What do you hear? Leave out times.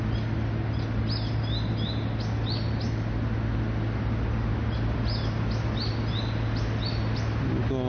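Small bird chirping: short, high, thin calls repeated irregularly, over a steady low hum.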